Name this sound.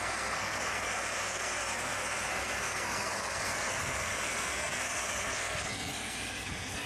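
cutting torch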